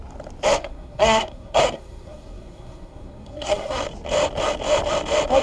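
Rasping, scraping strokes close to the microphone: three short scrapes about half a second in, then a quick run of about four strokes a second from the middle on.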